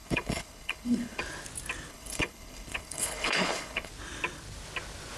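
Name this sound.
clock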